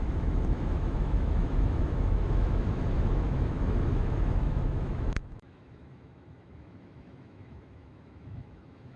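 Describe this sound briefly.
Car cruising on a freeway, heard from inside the cabin: a loud, steady rumble of road and engine noise.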